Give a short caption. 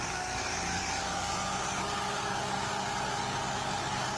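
Fiat 640 tractor's diesel engine running steadily under load, driving a thresher through its PTO shaft, with a wavering high whine over the engine.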